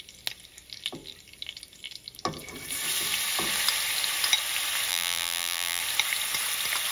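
Hot oil in a kadai crackling lightly with whole spices for a tadka (cumin, mustard seeds, fenugreek, dried red chillies, curry leaves). About two and a half seconds in, chopped onion is tipped into the oil and it breaks into a loud, steady sizzle with small crackles.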